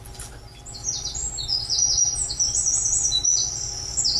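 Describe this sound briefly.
A small bird chirping in a fast run of high notes, ending in a quick repeated trill, faint against quiet room tone.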